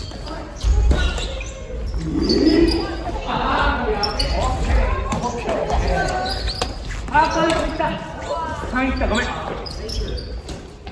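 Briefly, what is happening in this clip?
Rackets striking a shuttlecock and shoes on a wooden gym floor during a family badminton rally: scattered sharp hits in a large hall.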